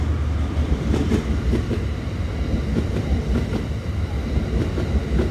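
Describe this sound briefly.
Train Suite Shikishima (JR East E001 series) passing at low speed on the non-electrified line, its diesel generators running.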